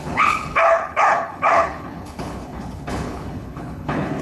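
A puppy barking four times in quick succession in the first two seconds.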